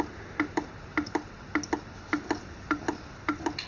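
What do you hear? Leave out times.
OI Analytical 9310 on-line cyanide analyser running.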